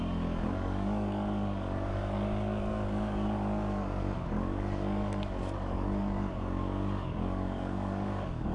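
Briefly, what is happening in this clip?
Motorcycle engine running hard.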